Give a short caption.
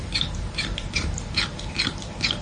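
A cat gnawing on a wooden catnip stick: faint, irregular crunching clicks as its teeth bite into the stick.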